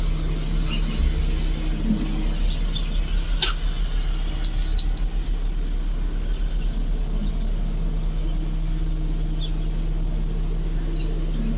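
Mobile crane's engine running steadily, heard from inside the operator's cab, with one sharp click about three seconds in.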